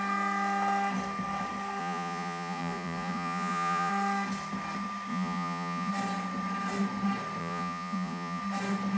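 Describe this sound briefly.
ShopBot benchtop CNC router carving wood with a V-bit: the router motor runs with a steady whine.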